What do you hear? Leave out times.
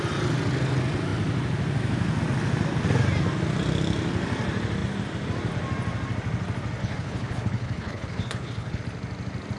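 Motorcycle and vehicle engines running and passing close by in street traffic, mixed with the voices of a crowd.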